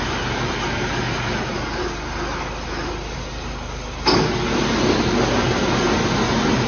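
Ryko R-784 rollover car wash running, with a steady motor hum and the hiss of water spray. About three and a half seconds in, the wraparound cloth side brushes start spinning against the car again, and the sound jumps suddenly louder and stays there.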